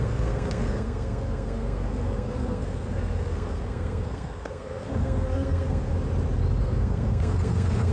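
Honeybees buzzing in a steady, dense hum around an open hive, the colony's flight noise easing briefly about four and a half seconds in.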